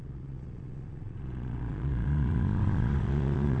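Suzuki SV650S V-twin engine running under way, then accelerating, its note rising and growing louder from about one and a half seconds in. Its carburettors are badly out of sync.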